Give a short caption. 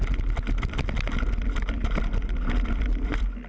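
Mountain bike rolling fast down a dirt trail: a steady rush of wind on the microphone and tyre noise, with frequent knocks and rattles from the bike over rough ground. The rush drops away suddenly for a moment several times.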